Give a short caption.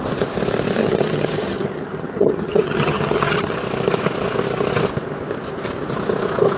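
Hand scraping and scrubbing on a small die-cast model car, with a few sharp clicks and taps.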